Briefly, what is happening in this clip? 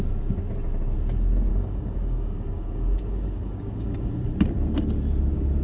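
Car interior road noise while driving slowly: a steady low rumble of engine and tyres heard from inside the cabin.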